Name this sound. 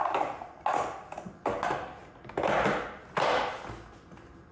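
hose reel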